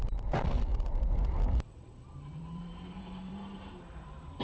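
Loud road rumble inside a car driving on a snowy highway, with a sharp bang about half a second in. It cuts off abruptly, and a quieter car engine note rises and falls, with a short sharp knock near the end.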